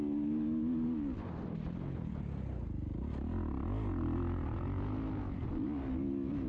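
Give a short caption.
Kawasaki dirt bike engine ridden hard, its revs rising and falling again and again as the rider works the throttle through the gears, heard close up from onboard.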